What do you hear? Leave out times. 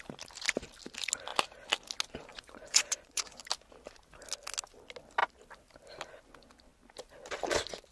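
Close-miked eating of a saucy seafood boil: chewing and biting with many small clicks and crackles as shrimp and scallop shells are handled.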